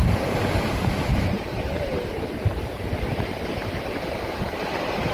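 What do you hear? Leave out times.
Small sea waves breaking and washing up on a beach: a steady surf noise that swells and eases gently.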